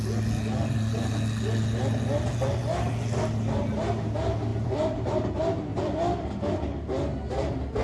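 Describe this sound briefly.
Lamborghini Aventador SV's V12 idling steadily.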